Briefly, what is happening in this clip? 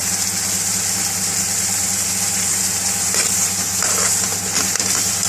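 Steady low hum and high hiss from the kitchen's gas burner and equipment, with a few faint pops as the chicken pasanda's cream sauce boils hard in an aluminium pan.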